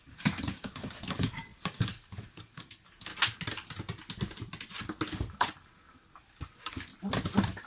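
Small dogs' claws clicking and tapping on a hard tile and board floor as they scramble and play, in quick irregular runs of taps with a short lull near the end.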